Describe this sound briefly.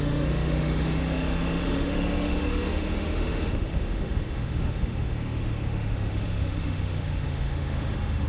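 Ducati Monster 900's air-cooled L-twin engine running under way on a hill climb. The engine note sinks.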